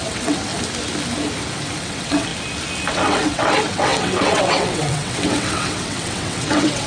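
Beaten egg and snake gourd frying in a pan with a sizzle, while a spatula stirs and scrapes against the pan in several short strokes from about two seconds in and twice more near the end.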